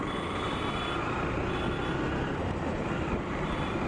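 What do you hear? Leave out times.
A Honda motorcycle's engine running as the bike accelerates from a crawl, mixed with steady wind rush on the rider's mic and the pitch drifting slowly upward.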